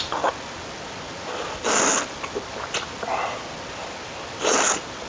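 A person slurping instant noodles from a fork: two loud slurps, about one and a half seconds in and again near the end, with short sucking and lip-smacking sounds before them.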